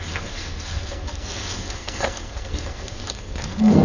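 Bacon and scrambled eggs frying in pans on an electric stove: a steady sizzling hiss with scattered small pops. A short louder low sound comes near the end.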